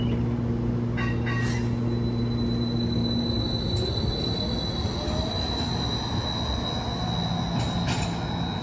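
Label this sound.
streetcar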